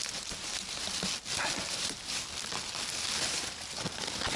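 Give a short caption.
Dry reed stems rustling and crackling as a hand pushes them aside, with irregular small snaps and clicks.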